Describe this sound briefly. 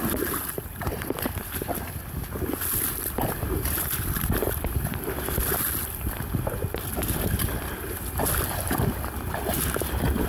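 Knee-high rubber boots sloshing and squelching step by step through mud and shallow water, with dry marsh grass brushing against them.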